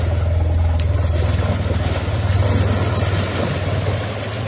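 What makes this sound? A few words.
water splashing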